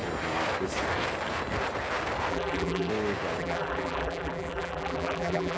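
Wind rushing over the phone's microphone on a moving motorcycle, with the engine running steadily underneath. A short pitched sound comes about halfway through.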